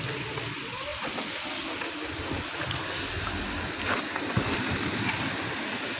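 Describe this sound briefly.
Steady hiss of rain falling on a wet road.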